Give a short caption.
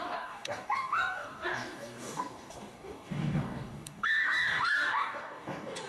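A dog barking and yipping in repeated excited bursts while running an agility course, with short calls from its handler and a few knocks.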